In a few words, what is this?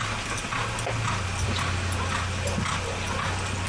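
horse hooves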